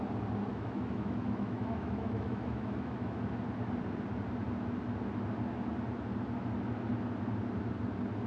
Soundscapes > Urban
Sound collage of a man yelling in a parking lot, provoked by our magickal order's cursed Talisman. Metadata collections and dithering options explored in Audacity. Recorded around 8pm in an Urban landscape. ALL sounds original source. and glory to all the world. glory to the wretch and the begger. glory to the pull; and the lever. Combinations of recordings from hidden video audio. In this way, a short span of time folds in over itself.